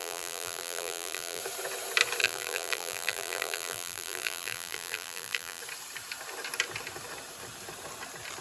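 Märklin 16051 two-cylinder compound model steam engine running quietly, with a faint steam hiss and irregular light ticking and clicking. A faint hum under it dies away about six seconds in.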